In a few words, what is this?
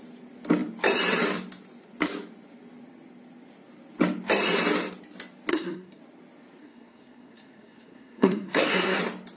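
sewing machine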